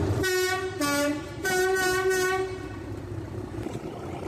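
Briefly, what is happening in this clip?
Locomotive two-tone horn sounded in repeated blasts, alternating high and low notes over the low running of the approaching train.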